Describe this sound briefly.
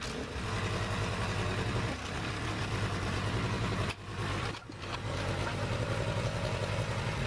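Small petrol engine on a homemade backhoe, pull-started.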